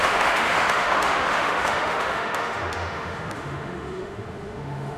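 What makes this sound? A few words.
applause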